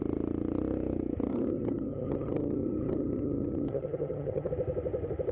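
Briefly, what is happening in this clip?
Dirt bike engine running at low speed up a rocky trail climb, the revs shifting up and down.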